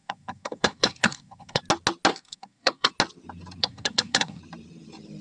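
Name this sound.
chisel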